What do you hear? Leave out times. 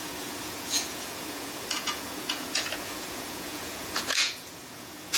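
Light clicks and taps of a wood-handled knife being handled.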